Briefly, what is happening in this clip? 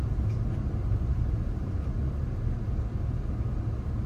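Steady low rumble of a car driving on a snowy road: road, tyre and engine noise at an even pace.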